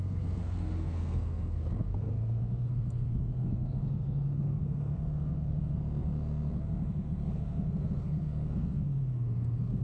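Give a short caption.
Yamaha NMax scooter's single-cylinder engine running under way at a steady pitch.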